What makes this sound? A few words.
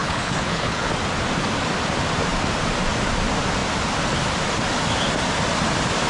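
stream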